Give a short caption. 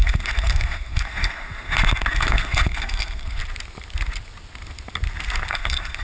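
Low rumbling handling and wind noise, with scattered knocks and clicks, from a GoPro mounted on a moving Rhodesian ridgeback as the dog's movement jostles the camera.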